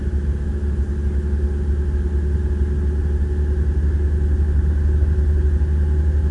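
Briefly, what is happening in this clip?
Car engine and road noise heard from inside the cabin while driving.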